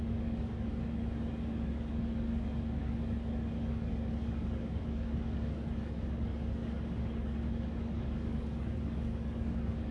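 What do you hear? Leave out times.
Cabin noise of an Airbus A319-132 in its climb, heard beside its IAE V2500 turbofan engine: a steady, unchanging drone with a deep rumble and a constant hum.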